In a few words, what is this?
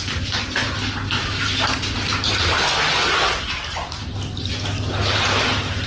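water splashing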